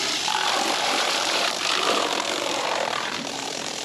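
Water spraying hard from a garden hose nozzle onto a robotic lawn mower's shell: a loud, steady hiss that eases slightly near the end.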